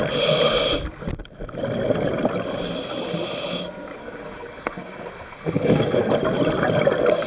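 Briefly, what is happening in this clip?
A scuba diver breathing through a regulator underwater.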